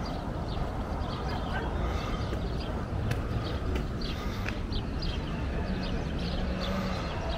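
Open-air ambience: a steady low rumble with small birds chirping again and again in short notes. A faint steady hum comes in near the end.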